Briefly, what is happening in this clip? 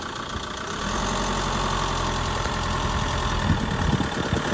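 An engine running.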